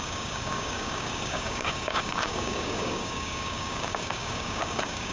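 Camcorder hiss with a faint steady tone, broken by a scatter of sharp clicks and taps from the camera being handled. The loudest cluster comes about one and a half to two seconds in, and a few single clicks follow toward the end.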